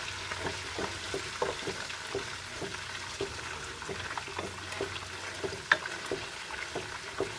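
Coconut curds (latik) frying in coconut oil rendered from coconut milk, with a steady sizzle and many small pops, while a spatula stirs and scrapes the pan. There is one sharper tap about five and a half seconds in.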